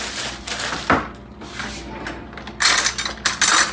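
Plastic bread bag crinkling as it is handled and closed, with a sharp click about a second in and a louder stretch of crackling near the end.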